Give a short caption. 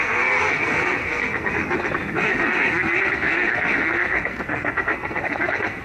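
Mallards quacking and chattering.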